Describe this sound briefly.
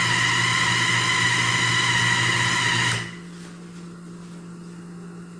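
Electric mini food chopper grinding beef meatball paste mixed with sago flour.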